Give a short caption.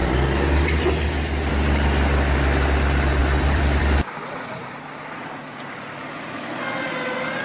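Heavy diesel engine of a loaded Mack log truck running under load, its pitch stepping up and down.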